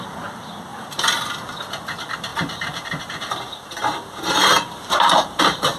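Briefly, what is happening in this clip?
Pencil scratching and rubbing as lines are marked along a ruler on sheet metal clamped in a vise.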